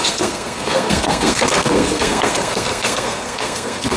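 Scattered light knocks and taps, several close together a little under two seconds in.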